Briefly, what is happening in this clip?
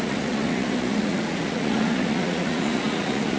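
Metro platform ambience: a stationary metro train hums steadily with its doors open, over the noise of a crowd of passengers walking off and pulling wheeled suitcases.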